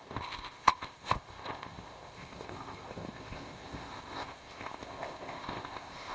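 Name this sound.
knocks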